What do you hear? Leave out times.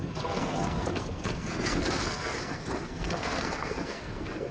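Wind buffeting the microphone and water washing against a small boat's hull.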